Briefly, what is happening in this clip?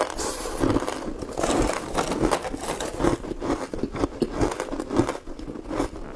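Hard ice being bitten and crunched between the teeth, a dense, unbroken run of crackling crunches, picked up close by a clip-on microphone.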